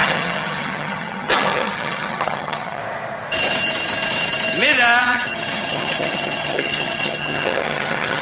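Two sharp knocks, then a steady, high-pitched workplace break signal sounds for about four seconds, announcing the lunch break. A man shouts "Mittag!" over it.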